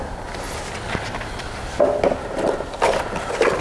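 Black plastic airbox being handled and pulled apart: a few light knocks and clicks of hard plastic, starting about halfway through.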